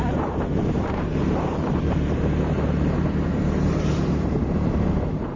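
Wind buffeting the microphone over the steady low drone of a vehicle engine running at an even speed, heard from the moving vehicle.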